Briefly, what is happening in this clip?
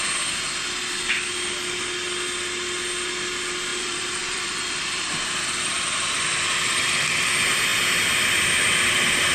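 Electric hand mixer running steadily, its beaters whipping egg whites to a froth in a stainless steel bowl; the motor's hum creeps slowly up in pitch.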